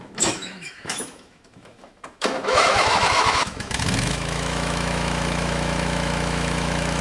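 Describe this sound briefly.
A few knocks.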